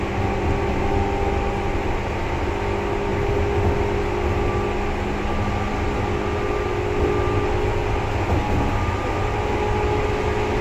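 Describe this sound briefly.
Seibu 2000 series electric train running, heard from inside the car: steady low rumble with several steady motor and gear tones.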